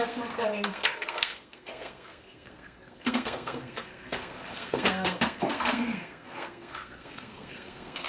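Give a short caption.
Craft tools and paper being handled on a tabletop: scattered knocks and clatter of hard objects set down, with rustling in between.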